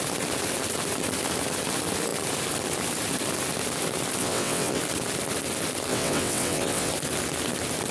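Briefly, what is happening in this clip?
Heavy rain falling steadily on a lake and the trees along its edge: a dense, even hiss with scattered sharp taps of single drops.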